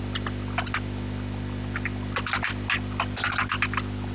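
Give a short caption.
Computer keyboard being typed on: a few scattered keystrokes.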